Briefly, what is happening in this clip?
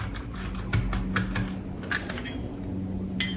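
Light scattered clicks and taps of plastic parts as the internal plastic frame of a Linksys MX5300 router is handled and taken apart, over a faint steady low hum.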